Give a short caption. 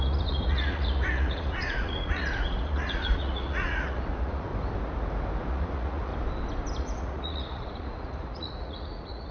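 Steady low background rumble.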